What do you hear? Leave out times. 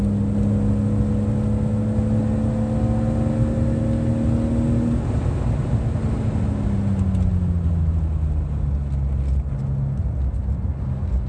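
Car engine heard from inside the cabin at speed on a track.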